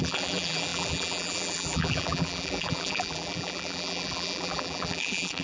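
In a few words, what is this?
boat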